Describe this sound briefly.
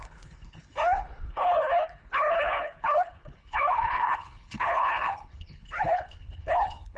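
A pack of rabbit hounds baying as they run a rabbit's track.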